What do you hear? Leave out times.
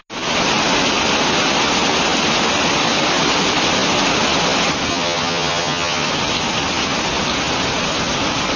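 Heavy rain falling steadily, an even hiss.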